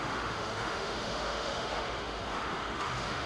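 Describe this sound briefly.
Steady mechanical drone at an even level, with a faint constant hum under it, like fans or machinery running in a large hard-walled room.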